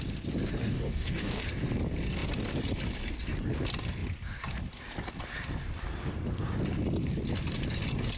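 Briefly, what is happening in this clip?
Wind rumbling on the camera's microphone while a mountain bike rolls fast down dry, rocky dirt singletrack, with the tyres hissing on the dirt and frequent short clatters and knocks as the bike and its suspension rattle over rocks and bumps.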